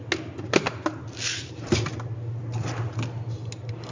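Clear plastic cups being handled on a wooden surface: scattered light clicks and knocks, with a short plastic rustle about one and a half seconds in, over a steady low hum.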